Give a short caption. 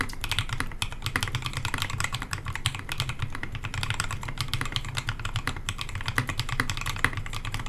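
Continuous fast typing on a Prophet 60% custom mechanical keyboard: lubed Tangerine linear switches in a polypropylene full plate, with PBT keycaps. A dense, even stream of keystrokes, broken by a few brief pauses.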